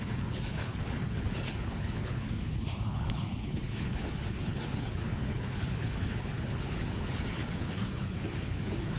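Norfolk Southern freight train's cars rolling past: a steady, loud rumble with a continual clatter of wheel clicks.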